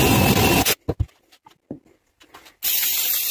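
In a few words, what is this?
power tools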